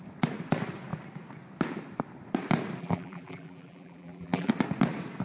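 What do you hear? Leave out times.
Aerial firework shells bursting.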